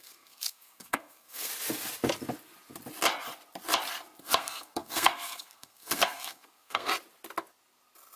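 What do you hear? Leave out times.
A dull kitchen knife slicing an onion. The blade knocks on the cutting board in irregular strokes with short pauses between them, along with the rustle of onion pieces being handled.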